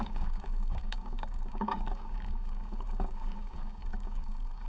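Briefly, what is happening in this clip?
Steady rubbing and handling noise from a body-worn camera moving along a stony mountain track, with irregular knocks throughout.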